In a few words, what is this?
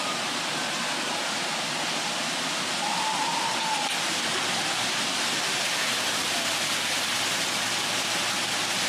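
ambient noise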